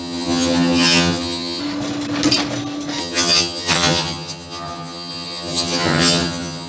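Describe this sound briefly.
WAFIOS BM6 CNC wire bending and coiling machine running a production cycle.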